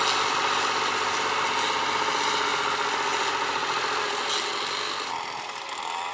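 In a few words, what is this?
tractor engine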